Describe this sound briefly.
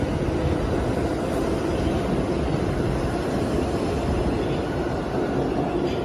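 New York City subway train running through the station on the rails, a steady, loud rumble of steel wheels on track with a faint hum underneath.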